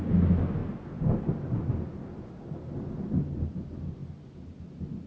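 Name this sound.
thunder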